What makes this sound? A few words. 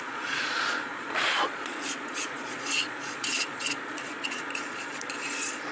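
toothbrush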